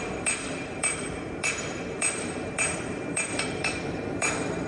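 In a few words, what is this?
hammer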